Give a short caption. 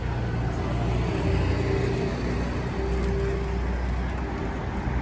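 Street traffic.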